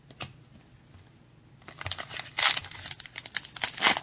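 Foil wrapper of a 2018 Panini Classics football trading-card pack being torn open and crinkled by hand, starting about two seconds in after a quiet stretch.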